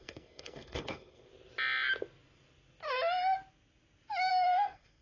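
A few light clicks, a short buzzy burst, then a cat meowing twice, about a second apart: the first call rises in pitch, the second is held level.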